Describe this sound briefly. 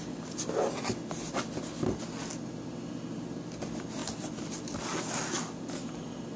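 A folding knife slicing and scraping through the tape and cardboard of a shipping box, with irregular scratching, tearing and sharp clicks as the box is handled and its flaps pulled open.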